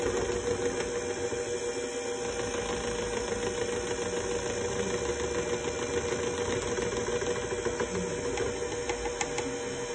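Electric hand mixer running at a steady speed, its two beaters whisking milk and cream in a plastic tub, with a constant motor hum.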